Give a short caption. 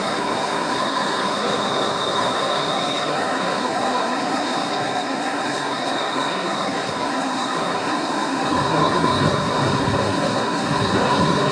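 Avro RJ's Honeywell LF507 turbofan starting: a steady whine.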